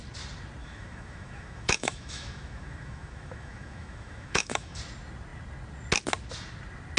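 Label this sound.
rifle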